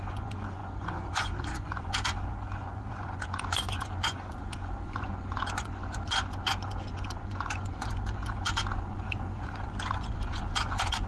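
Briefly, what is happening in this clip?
Hard plastic fish pieces clicking and clacking as they are set one by one into the holes of a plastic toy fishing-game board.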